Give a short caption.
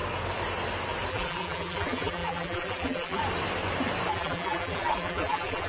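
Insects trilling steadily at a high pitch with a fine, rapid pulse.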